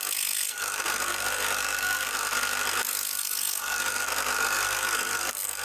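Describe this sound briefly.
Rexon BD150A disc sander running steadily, with a few short spells of grinding as a small metal part is pressed against the disc.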